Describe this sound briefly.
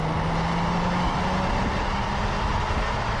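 Stage 1-remapped Audi A4 3.0 TDI V6 diesel accelerating on the road, recorded beside the exhaust tip with heavy wind and tyre noise; the engine note rises steadily in pitch.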